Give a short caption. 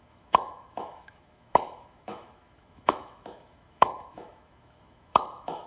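A series of sharp, hollow pops, about a dozen, each with a brief ringing note.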